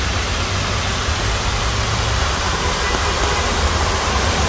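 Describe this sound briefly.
Water spilling over a stone fountain wall with a steady rush.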